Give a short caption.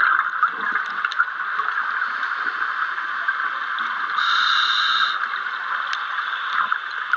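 Underwater sound of a scuba diver breathing through a regulator, heard through the camera housing.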